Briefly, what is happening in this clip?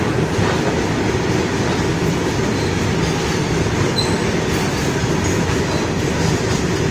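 A long freight train of open goods wagons passing close by at speed: a steady loud rumble and rattle of wheels running over the rails.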